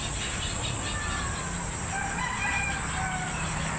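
A rooster crowing once, one call of about two seconds, faint over a steady high-pitched insect chorus.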